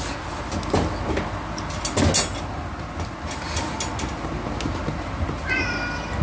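A cat gives one short, high meow that falls slightly, about five and a half seconds in. Before it come a few light clicks and a sharp knock about two seconds in, the loudest sound.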